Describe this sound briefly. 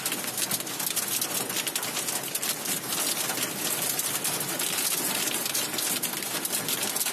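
Heavy rain beating on a vehicle's roof and windscreen, heard from inside the cab as a loud, steady, dense patter.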